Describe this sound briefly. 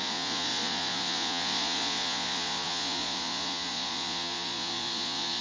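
Combine harvester running steadily: a held engine hum under a strong hiss.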